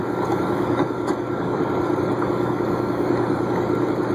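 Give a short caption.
Heavy tow truck's diesel engine running steadily under the recovery work.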